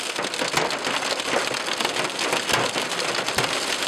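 Hail and heavy rain pelting a Toyota Camry's roof and windshield, heard from inside the car: a dense, irregular clatter of sharp hits over a steady wash of rain.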